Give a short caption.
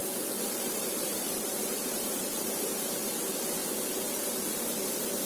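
A 500 W CNC fiber laser cutting machine cutting 3 mm carbon steel sheet: a loud, steady hiss from the cutting head's assist-gas jet and spark stream, with a faint steady hum underneath.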